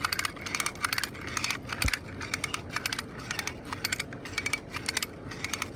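Come-along hand winch being ratcheted, its pawl clicking rapidly and unevenly as the strap and winch cable tighten. A single low thump comes a little past one and a half seconds in.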